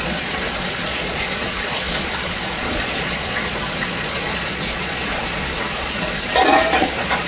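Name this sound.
pot lid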